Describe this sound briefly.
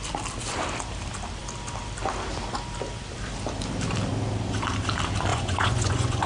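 A dog eating scrambled egg off a wooden board.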